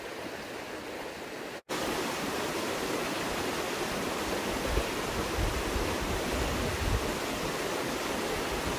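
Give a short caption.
Steady rush of water from a rocky mountain stream with small cascades and waterfalls. It is heard over several cut-together shots, so the level jumps abruptly.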